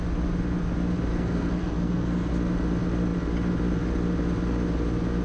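Air-conditioning condensing unit running: a steady compressor hum and fan noise.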